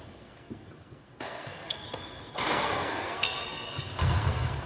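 Badminton rally: rackets striking the shuttlecock three times, each sharp hit trailing off in the hall's echo, the last hit with a heavy low thump. Sneakers squeak briefly on the wooden court twice in between.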